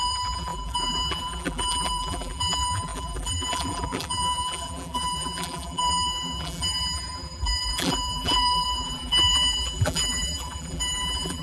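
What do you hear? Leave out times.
Plastic instrument cluster and dashboard trim of a 2007 Range Rover Sport being handled and worked loose by hand.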